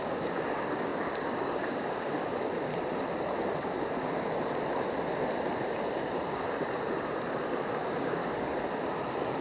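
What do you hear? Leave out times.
Shallow rocky river rushing steadily over and between boulders in riffles, a constant, even water noise.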